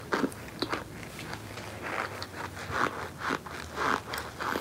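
A person chewing baked cornstarch chunks: faint, irregular crunches and mouth clicks, one or two a second.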